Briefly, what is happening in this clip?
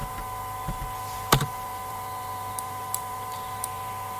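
A computer mouse clicking.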